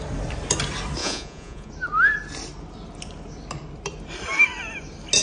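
Cutlery clicking and clinking against plates and bowls, a handful of sharp strikes. A short rising whistle-like tone comes about one and a half seconds in, and a second brief warbling tone a little before the end.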